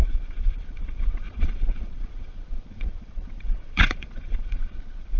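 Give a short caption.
Wind buffeting an action camera's microphone over the rumble of a mountain bike rolling fast on a dirt singletrack, with frequent small jolts from bumps.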